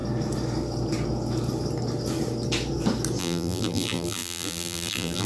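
A person eating a forkful of omelette: quiet at first, then soft chewing and mouth sounds with a few small clicks in the second half, over a faint steady hum.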